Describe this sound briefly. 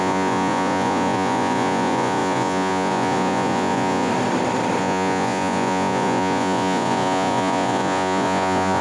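CNC lathe running a turning cycle: the spindle spins a metal part while a turret-mounted tool cuts it under flood coolant. A steady machine noise with a constant high whine.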